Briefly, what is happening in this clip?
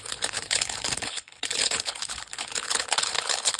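Clear plastic sticker sheet crinkling as it is handled and a small jar sticker is peeled off it: a rapid run of fine crackles.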